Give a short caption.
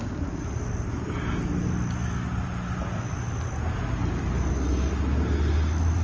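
Outdoor background.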